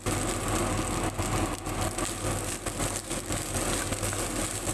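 Leftover rice stir-frying in a nonstick pan: a steady sizzle with the spatula scraping and tossing it, over a steady low hum.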